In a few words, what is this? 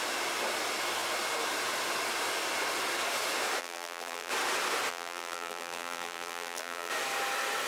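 face massage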